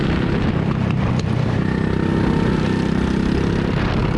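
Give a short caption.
Rental go-kart's small engine running flat out beneath the driver, its pitch rising and falling again and again as the kart accelerates down the straights and eases off into the corners.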